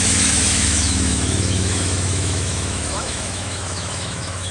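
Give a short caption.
Outdoor background sound.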